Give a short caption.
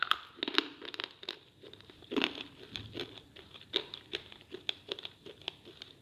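A person biting and chewing pieces of dry, chalky slate (slate bars and shapes). It makes sharp, brittle crunches that come in bursts.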